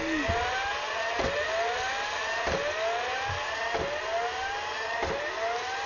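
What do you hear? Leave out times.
Small battery-powered K'NEX motor whining as it drives a ride model.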